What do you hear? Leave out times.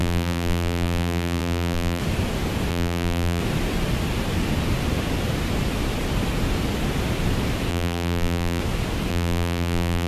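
Orange noise: a steady, even hiss, heaviest in the bass, that does not change.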